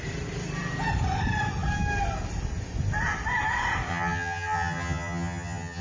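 Rooster crowing twice: a call about a second in and a longer, wavering one about three seconds in, over a low steady rumble.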